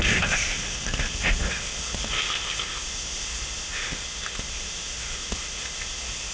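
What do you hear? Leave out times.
Water sloshing and splashing around a swimmer and a hand-held camera at the surface.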